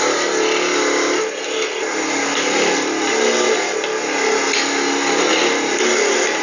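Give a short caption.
Bench grinder running with a wire brush wheel.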